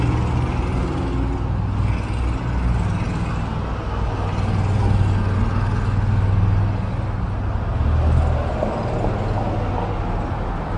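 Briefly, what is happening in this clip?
City street traffic.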